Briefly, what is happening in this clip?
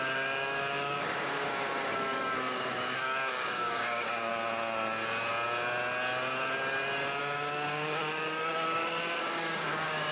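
Go-kart engine at full throttle heard from on board.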